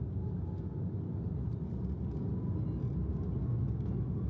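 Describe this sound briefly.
Airliner's jet engines heard from inside the cabin over the wing.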